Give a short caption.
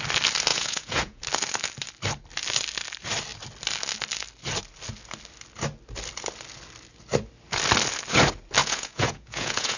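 Clear-glue snow fizz slime worked by hand, giving a continuous sizzling crackle with many sharp bubble pops.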